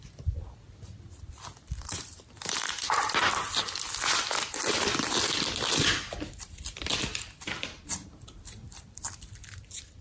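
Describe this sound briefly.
Hands squeezing and kneading sticky slime, giving crackling and popping clicks.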